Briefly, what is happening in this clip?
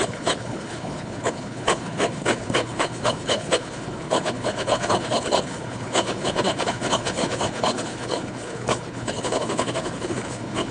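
Amazon Basics fountain pen nib scratching across sketchbook paper in quick hatching and scribbling strokes.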